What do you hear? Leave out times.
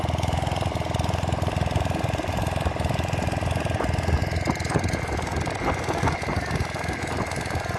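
Fishing boat's inboard engine running steadily, a continuous rapid chugging with a steady hum over it.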